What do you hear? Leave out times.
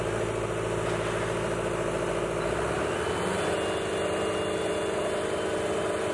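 Two diesel tractor engines, a green John Deere and a blue tractor, running hard while pulling against each other under load in a tractor tug-of-war.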